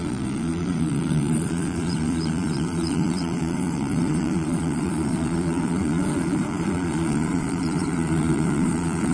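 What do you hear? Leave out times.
Engine of a 102 HP GAM tracked combine harvester running steadily as it works through ripe rice, a low drone that grows slowly louder as the machine comes closer.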